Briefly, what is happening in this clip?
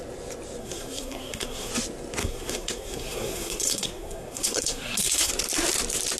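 Bowman baseball card pack wrappers being torn open and crinkled, with light clicks and taps from cards being handled.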